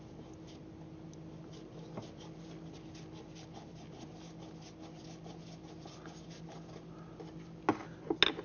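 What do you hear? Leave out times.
Plastic fender-liner push-pin retainers being worked out with a Phillips screwdriver and a trim tool: scattered small clicks and scrapes of metal tool tips on plastic.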